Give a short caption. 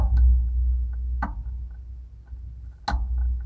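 Spring bar tool and spring bar clicking and scraping against the metal end link and lugs of a dive watch as a rubber strap is fitted: irregular sharp clicks, about five louder ones spread out, with small ticks between.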